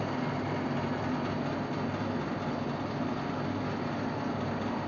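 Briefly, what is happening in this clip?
Steady, even background hum and hiss of a room, unchanging, with no distinct events.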